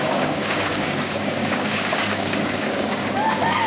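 Drum-type chicken plucker spinning, with wet scalded chickens tumbling and slapping against its rubber plucking fingers under a water spray: a steady splashing clatter over a low motor hum. Near the end, a few short high-pitched calls cut through.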